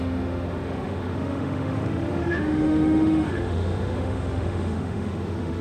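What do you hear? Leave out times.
Double-decker bus engine and drivetrain heard from the lower deck as the bus pulls away.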